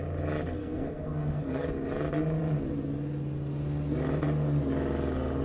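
Off-road vehicle engine revving, its pitch rising and falling again and again as the throttle is worked.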